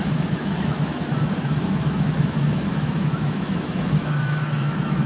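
Steady low mechanical hum, like an engine idling, with an even hiss over it.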